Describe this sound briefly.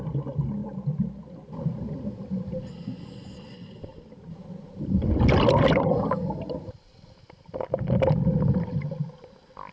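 Scuba diver's exhaled bubbles gurgling out of the regulator in four bursts, heard underwater through the camera housing.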